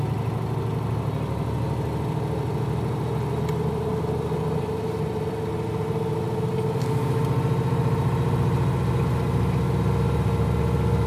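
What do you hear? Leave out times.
Nissan Diesel KL-UA452MAN city bus's diesel engine pulling away and accelerating, its note climbing in pitch in several steps as it works through the gears.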